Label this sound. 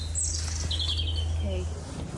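bird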